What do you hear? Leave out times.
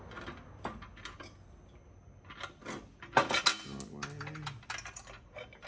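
Metal bolts, washers and nylock nuts clinking and tapping against a metal bike channel as they are fitted by hand.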